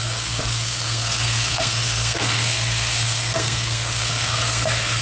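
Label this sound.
frying meat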